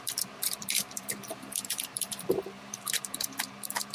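Irregular plastic clicks and rattles of hands squeezing and working the squeeze-action mechanism of a 1996 Kenner Beast Wars Megatron action figure. The mechanism is stiff and fails to open and close its body part, which the owner puts down to these figures clogging up with age.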